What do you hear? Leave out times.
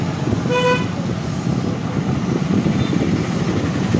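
Steady road traffic noise.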